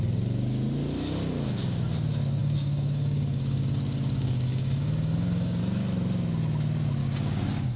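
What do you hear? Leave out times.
A 1986 Chevy 4x4 pickup's engine revving as the truck power-slides through grass.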